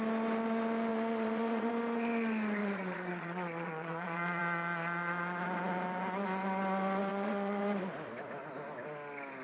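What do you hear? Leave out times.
Two-stroke racing kart engine at race pace, heard from the driver's seat.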